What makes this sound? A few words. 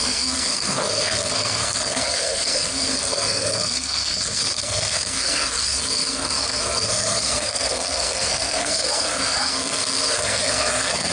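garden hose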